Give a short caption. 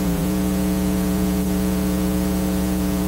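Steady electrical mains hum with several overtones under tape hiss on a VHS tape's silent leader.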